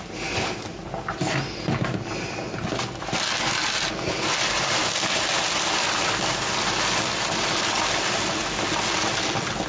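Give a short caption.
Four-grain flake porridge boiling in a stainless steel pot on an electric hob.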